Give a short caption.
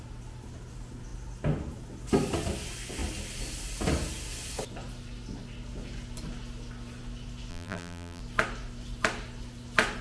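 Knife chopping vegetables on a plastic cutting board.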